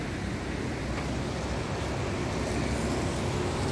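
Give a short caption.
Road traffic on a wet street: cars and small goods vehicles driving past one after another, with tyre noise off the wet surface.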